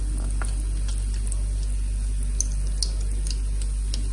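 Breaded potato cheese balls frying in hot oil on a low flame: scattered sharp crackles and pops of the oil over a steady low hum.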